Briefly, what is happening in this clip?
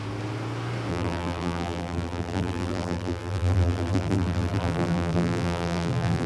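Stock Nissan Patrol ute's engine pulling under load as it climbs a steep, rocky dirt slope.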